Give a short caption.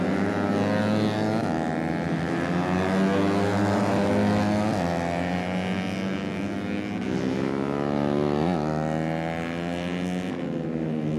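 Several four-stroke 130 cc big-bore racing motorcycles running hard past on the straight. Their overlapping engine notes rise and fall as the bikes accelerate and pass.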